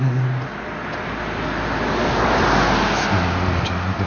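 A car driving past: its engine and tyre noise swells to a peak between two and a half and three seconds in, then fades.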